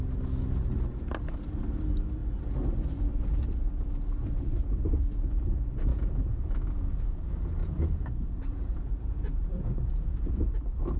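Off-road vehicle engine running at low speed over a rough trail, its pitch rising and falling as the throttle changes, under steady low rumble with scattered knocks and rattles.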